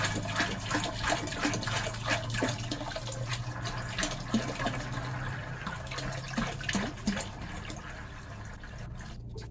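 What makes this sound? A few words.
pouring water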